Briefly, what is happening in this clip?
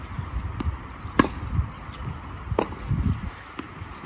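Tennis racket strings striking the ball in a groundstroke rally.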